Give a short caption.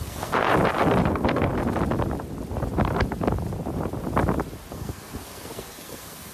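Squall wind buffeting the microphone aboard a sailboat, with waves washing against the hull.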